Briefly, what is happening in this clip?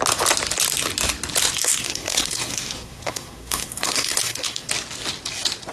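Wrapping on a 5 Surprise capsule ball crinkling and tearing as it is peeled open by hand.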